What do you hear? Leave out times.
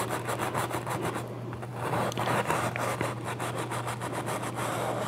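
A paintbrush scrubbing oil paint onto canvas in quick, short back-and-forth strokes.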